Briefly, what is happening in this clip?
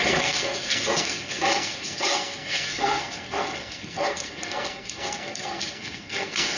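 Dogs barking.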